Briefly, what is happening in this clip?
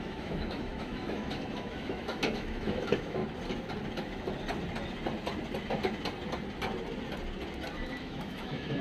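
Escalator running.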